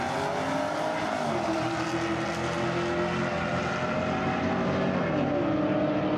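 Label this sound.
race car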